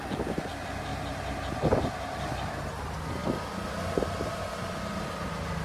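Jeep Liberty engine running steadily under load while its wheels spin in snow during a burnout, with a short thump about one and a half seconds in.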